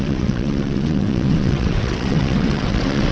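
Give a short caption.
Outdoor street ambience.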